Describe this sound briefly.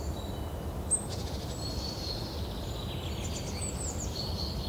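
Woodland birds singing and calling over and over.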